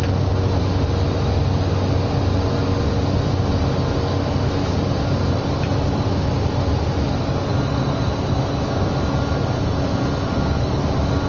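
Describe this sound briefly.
Cessna Caravan amphibian's Pratt & Whitney PT6A turboprop and propeller running steadily at takeoff and climb power, heard from inside the cockpit: a loud, even low drone with a thin high whine above it.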